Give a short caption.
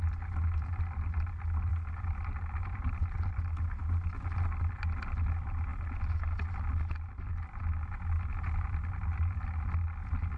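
Mountain bike rolling along a leaf-covered forest trail, heard from the bike-mounted camera: steady low wind and riding rumble on the microphone, with tyre noise over the leaves and scattered small clicks and rattles from the bike.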